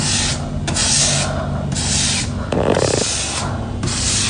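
Paintbrush swishing back and forth across a painted wooden tabletop while brushing on a thin, watery top coat: about five strokes, each a short soft hiss with a brief pause between.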